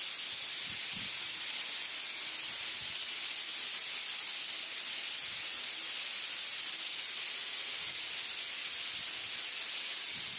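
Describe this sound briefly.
Wall putty spray machine's gun hissing steadily as it sprays putty onto a wall.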